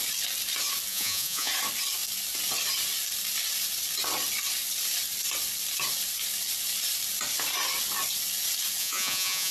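Rice sizzling in hot oil in a stainless steel frying pan, stirred with a metal spatula that scrapes and taps the pan at an irregular pace over a steady high hiss.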